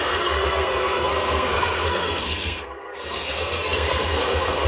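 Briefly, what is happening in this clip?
LESU 850K RC dozer's onboard sound module playing a simulated diesel engine rumble through its small speaker, mixed with the whirr of the track drive motors as the model pivots on its tracks.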